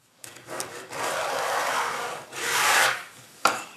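Rubbing and scraping strokes on an MDF board while it is marked out with a pen and steel rule: three strokes, the middle one about a second and a half long, then a short tap near the end.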